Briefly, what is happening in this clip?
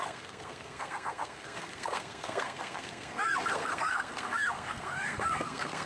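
Gulls calling, many short arched calls over the steady rush of river water.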